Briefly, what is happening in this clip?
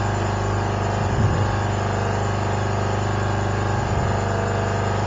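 Steady low electrical hum with many overtones, with three faint soft bumps.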